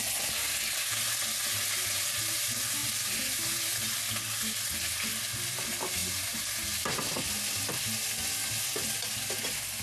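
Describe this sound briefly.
Black olives sizzling in hot olive oil with onion and garlic in a stainless steel frying pan, the sizzle rising sharply as the olives go in. The pan is stirred.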